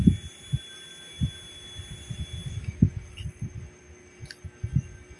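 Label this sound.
handling noise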